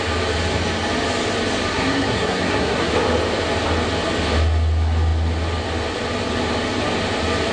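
SMW traction elevator car travelling in its shaft: a steady rushing ride noise over a low hum. The hum swells briefly about four and a half seconds in.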